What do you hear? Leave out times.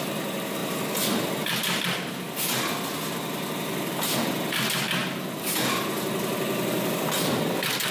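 Semi-automatic carton box stitching machine running. Its stitching head clacks sharply in quick clusters as it drives flat wire stitches into corrugated board, over a steady motor hum.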